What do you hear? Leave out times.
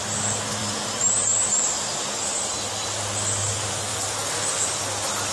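Large-scale garden model trains running on outdoor track.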